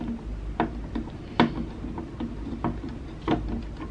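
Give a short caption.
Screwdriver tightening the mounting screws of a Ryzen 5 stock CPU cooler onto a motherboard.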